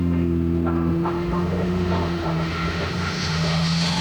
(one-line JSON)
{"title": "Silverstone Circuit, Towcester, UK - british motorcycle grand prix 2021 ... moto grand prix ...", "date": "2021-08-27 09:50:00", "description": "moto grand prix free practice one ... maggotts ... dpa 4060s to Zoom H5 ...", "latitude": "52.07", "longitude": "-1.01", "altitude": "158", "timezone": "Europe/London"}